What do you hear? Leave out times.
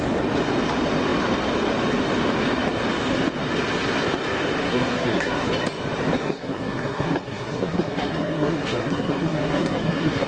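Class 55 Deltic locomotive's twin Napier Deltic two-stroke diesel engines running under power at the head of the train, heard from an open carriage window, mixed with the steady rumble of the carriages' wheels and an occasional click over rail joints.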